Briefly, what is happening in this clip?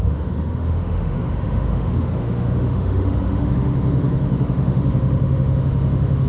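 Diesel railcar's engine idling steadily while the train stands still, heard from inside the carriage.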